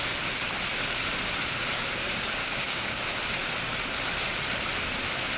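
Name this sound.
water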